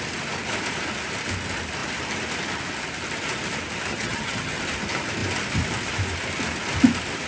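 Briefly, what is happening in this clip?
Steady hiss of rain, with a few short low thumps scattered through it.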